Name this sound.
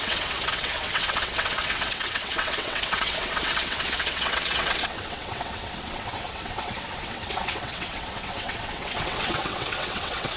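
waterfall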